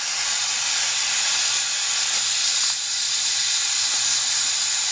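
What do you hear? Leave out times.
Steady hiss of air through a pneumatic vacuum suction-cup rig, with its cups holding a foil pouch open, and a few faint clicks from handling along the way.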